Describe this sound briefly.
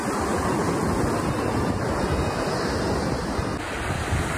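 Ocean surf washing up onto a sandy beach, a steady rushing noise, with wind buffeting the phone's microphone as a fluctuating low rumble.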